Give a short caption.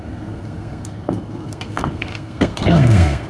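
A few sharp metallic clinks and knocks as steel wheel hub bearing assemblies are handled and set down.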